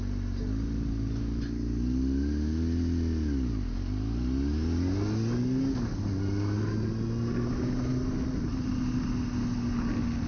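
Sport motorcycle's engine idling, then pulling away: the revs climb, drop sharply about four seconds in at a gear change, climb again, and settle to a steady cruise after about six seconds.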